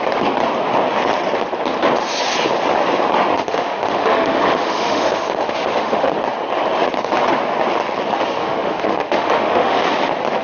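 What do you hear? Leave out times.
Massed New Year's fireworks and firecrackers going off nonstop, a dense crackle of overlapping bangs with no pause.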